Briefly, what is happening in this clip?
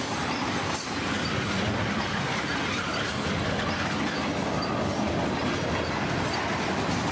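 Freight train tank cars rolling past close by: a steady rumble and rattle of steel wheels on the rails, with frequent clacks as the wheels pass over the track.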